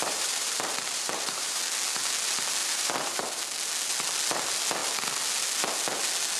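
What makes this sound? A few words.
firework cake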